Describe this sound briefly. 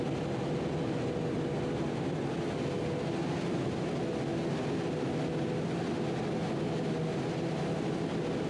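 Claas Jaguar self-propelled forage harvester and JCB Fastrac tractor running steadily under load while chopping corn silage: a continuous heavy engine and machinery drone with a steady hum.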